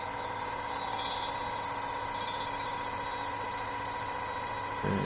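Homemade magnetic stirrer, a small computer fan driven by a potentiometer speed-control circuit, running at its slowest speed with a steady high whine and faint soft ticking. A louder low hum comes in near the end.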